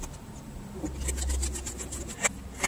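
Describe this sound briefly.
Precision screwdriver turning tiny screws out of a Feiyutech WG2 gimbal's plastic housing.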